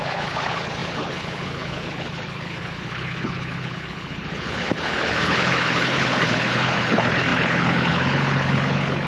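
A Land Rover Discovery's engine runs steadily under the sound of the 4x4 moving through water and mud. About halfway through there is a sudden change, and the engine gets louder with a rushing noise over it.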